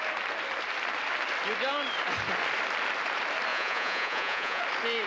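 Audience applauding, a steady wash of clapping, with a few voices rising above it about one and a half seconds in and again near the end.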